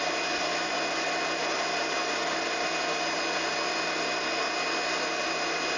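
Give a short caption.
Electric pressure washer running without a break, its motor and pump giving a steady high whine while the jet sprays the paving slabs.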